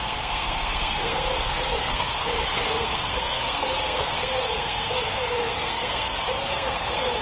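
A bird hooting in the distance: a run of short, low, arched notes, repeated in quick groups from about a second in until near the end, over faint woodland ambience.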